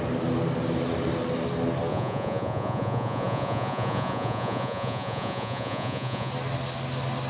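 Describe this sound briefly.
ATR 72 twin-turboprop airliner taxiing with both propeller engines running: a loud, steady propeller drone with a high turbine whine over it.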